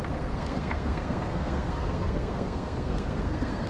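Busy city street ambience: a steady hum of road traffic with a low rumble, and faint voices of passers-by.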